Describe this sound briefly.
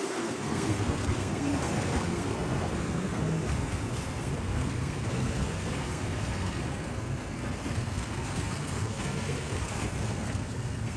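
Jet ski engines running as the craft speed across choppy water, with water and waves and wind on the microphone.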